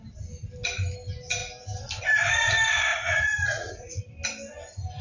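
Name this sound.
rooster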